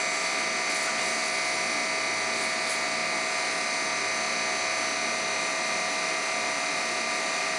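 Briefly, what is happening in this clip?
Container flat wagons of a freight train rolling on the rails: a steady, unbroken running noise with a high whine held throughout.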